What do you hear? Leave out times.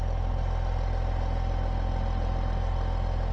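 Case IH Puma 225 CVX's six-cylinder diesel engine running loud and close at the exhaust stack, working at steady revs.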